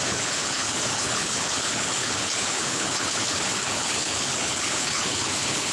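Steady rain falling on stone paving, with an individual drop striking sharply now and then.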